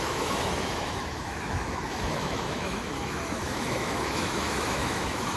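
Small sea waves breaking and washing up a sandy shore in a steady rush of surf.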